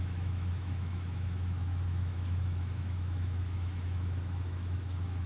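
Steady low hum of room background noise, with no other clear sound.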